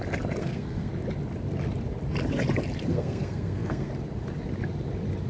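A boat's engine running steadily, with water splashing and lapping against the hull and wind on the microphone; the splashing is busiest about halfway through.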